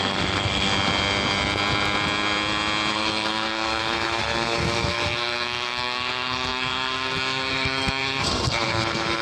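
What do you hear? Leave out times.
Yamaha RX King's 135 cc single-cylinder two-stroke engine running under way.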